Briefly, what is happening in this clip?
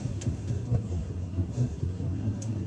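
Steady low rumble of an LHB air-conditioned coach running along the track, heard from inside the coach.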